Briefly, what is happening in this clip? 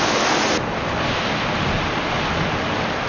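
Heavy rain downpour, a steady even hiss.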